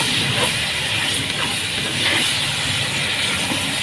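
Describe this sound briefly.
Cauliflower and mushrooms in oyster sauce cooking in a pan with a steady hiss of sizzling and simmering.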